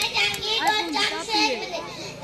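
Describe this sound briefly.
A girl giving a speech in Urdu into a microphone, speaking continuously with raised, declamatory gestures of voice.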